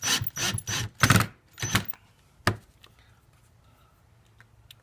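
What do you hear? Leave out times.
Cordless drill driving screws through a metal Z-clip into a wooden trim board.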